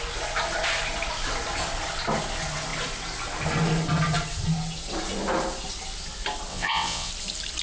Cruz das Almas, BA, Brasil - Na casa do tio
DR-40 Tascam PCM. Som teste na casa do tio ze.